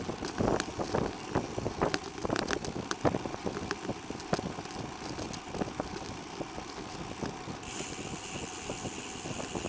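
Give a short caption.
Bicycle riding along a paved path, heard from a handlebar-mounted camera: steady rushing wind and tyre noise with frequent small rattles and knocks.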